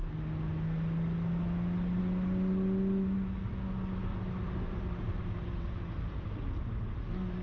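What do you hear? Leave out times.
Lotus Exige 350 Sport's supercharged 3.5-litre V6 under hard driving.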